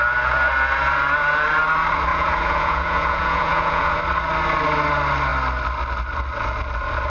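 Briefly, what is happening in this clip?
Racing kart's two-stroke engine at full racing speed, revving up along the straights and dropping sharply each time the driver lifts for a corner, over and over.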